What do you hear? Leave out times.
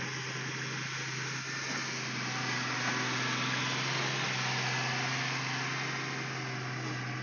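Caterpillar motor grader's diesel engine running under load while its blade pushes and spreads gravel.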